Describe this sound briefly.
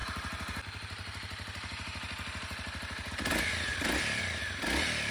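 Honda CRF250L 250 cc single-cylinder four-stroke engine, freshly swapped in, starting after a brief steady hum and settling into a fast, even idle.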